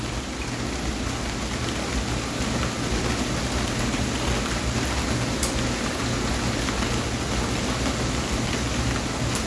Soundscapes > Nature
Heavy rain and rumbling thunder.